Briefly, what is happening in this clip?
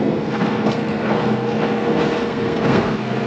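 Yamaha outboard motor running steadily at speed, pushing the boat over the water, with wind on the microphone.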